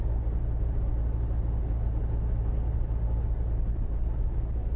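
Semi truck's diesel engine and tyre noise droning steadily inside the cab while cruising at highway speed, with a deep steady hum.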